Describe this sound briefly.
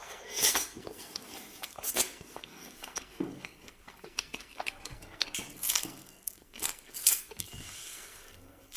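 Close-miked eating: a person chewing and smacking mouthfuls of food, with many sharp, irregular crunchy clicks.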